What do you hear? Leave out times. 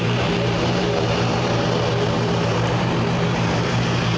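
Boeing 767 twin jet engines running at low power while it taxis, a steady droning hum.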